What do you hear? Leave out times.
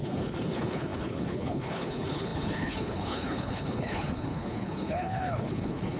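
Wind rushing over the microphone of an open Test Track ride vehicle on its high-speed outdoor run.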